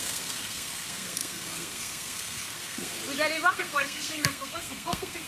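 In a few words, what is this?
bird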